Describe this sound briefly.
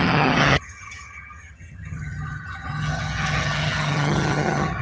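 Road traffic.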